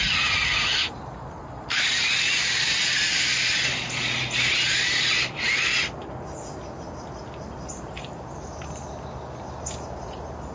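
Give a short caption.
Cordless drill spinning an auger bit into gravelly soil to dig a planting hole. It runs in about eight trigger-pulled bursts.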